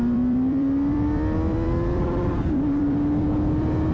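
Kawasaki Z900 inline-four through an Arrow titanium slip-on exhaust with the dB killer removed, accelerating hard. The engine note climbs steadily, dips briefly at an upshift about two and a half seconds in, then pulls on in the next gear, over wind rush on the microphone.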